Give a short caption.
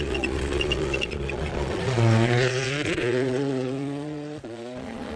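Rally cars' turbocharged four-cylinder engines running flat out as the cars pass one after another on a gravel stage. Each engine climbs sharply in pitch and breaks off at the gear changes.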